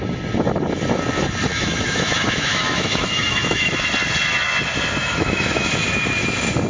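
Air France Airbus A319's jet engines at high thrust as the airliner rolls fast down the runway for takeoff: a steady rumble with a high whine that swells about half a second in and falls slightly in pitch as it passes.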